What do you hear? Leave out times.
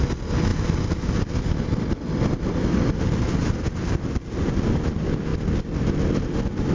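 Kawasaki motorcycle cruising at a steady speed: the engine running evenly under heavy, steady wind and road noise on the rider-mounted camera's microphone.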